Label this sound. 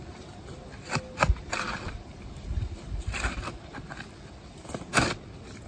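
shovel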